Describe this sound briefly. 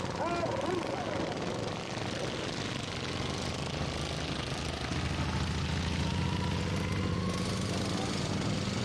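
Racing lawn mower engines in the governed class running hard around a dirt oval, a steady drone whose pitch wavers and glides as the mowers pass.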